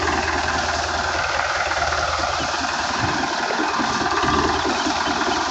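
Powertrac Euro 55 tractor's diesel engine running steadily under load as it hauls a fully loaded trolley over a rough dirt track.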